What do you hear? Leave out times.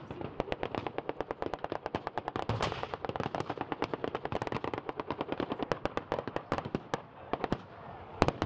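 Blank-firing rifles and machine guns of a battle reenactment.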